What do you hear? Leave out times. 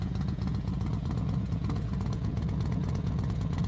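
Motorcycle engine sound running at a steady low rumble, without revving up or down.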